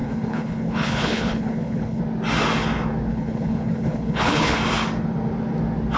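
A man drawing four sharp, breathy gasps about a second and a half apart, the last one the loudest and voiced, as if in shock.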